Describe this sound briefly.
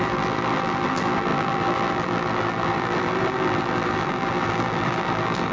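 Ohmi Railway 220 series electric railcar standing at the platform with its equipment humming steadily.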